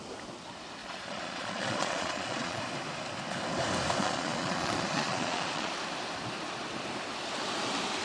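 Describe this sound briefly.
Sea waves washing onto the shore.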